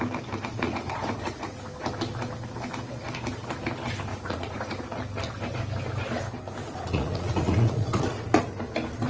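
Chilli paste cooking in oil in a steel kadai, a quick patter of small pops and spits over a steady low hum, with a steel ladle knocking and scraping against the pan as it stirs near the end.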